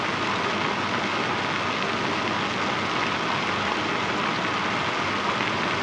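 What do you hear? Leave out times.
Pot of water at a rolling boil with farfalle pasta in it: steady, dense bubbling from the starchy, foaming water.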